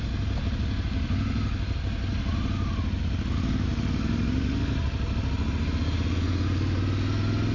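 Ducati Scrambler Desert Sled's 803 cc air-cooled L-twin running under way, its pitch climbing steadily in the second half as the bike accelerates. A broad hiss sits over the engine and falls away near the end.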